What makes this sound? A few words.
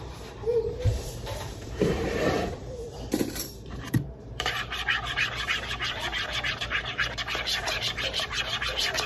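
stirring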